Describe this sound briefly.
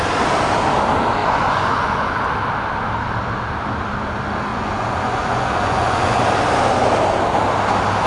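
Road traffic.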